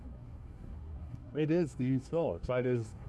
Through telling and sharing stories about the East Village, the project gives space to experiences and histories that are not adequately recognized.
AB, Canada, 1 March 2012